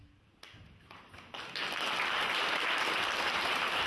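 Audience applause: a few scattered claps at first, then the whole audience clapping steadily from about one and a half seconds in.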